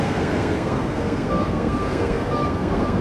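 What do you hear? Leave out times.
Sea surf breaking and washing over rocks, with wind buffeting the microphone.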